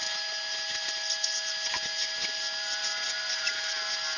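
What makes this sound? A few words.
pencil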